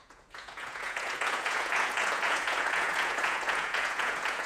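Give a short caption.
Audience applauding: a few scattered claps.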